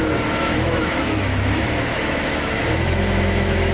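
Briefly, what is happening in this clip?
Kramer Allrad 1245 compact telescopic loader's diesel engine working under load as it pushes manure and straw with its bucket.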